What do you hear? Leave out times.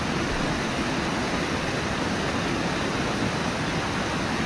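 Whitewater of the Brooks River at Brooks Falls, rushing steadily and without a break.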